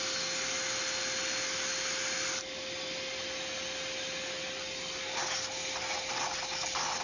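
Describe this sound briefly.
A motor-driven machine running steadily, a rush of air with a constant whine.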